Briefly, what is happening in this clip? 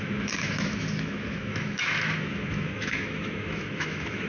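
Cardboard packaging being opened: a handful of short, sharp scrapes and rustles as a knife works at the box and the white outer sleeve is slid off the inner box, over a steady low hum.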